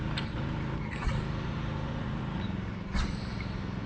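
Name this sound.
engine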